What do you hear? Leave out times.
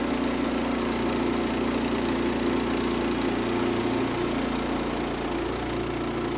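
Woodland Mills HM122 portable bandsaw mill running, its small gas engine driving the band blade through a log.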